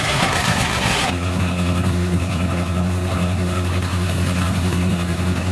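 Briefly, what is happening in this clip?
Modified off-road 4x4 engines idling close by in a steady low drone.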